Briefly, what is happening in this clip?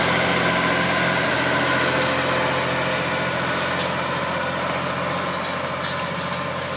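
Farm tractor engine running steadily during sowing.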